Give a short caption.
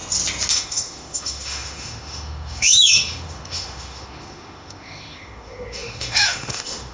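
Pet rainbow lorikeet calling.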